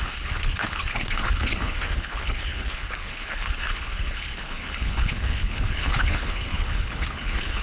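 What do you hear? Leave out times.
Mountain bike riding down a dirt singletrack: a steady low rumble from the ride, with clattering rattles and knocks from the bike as it bumps over the trail.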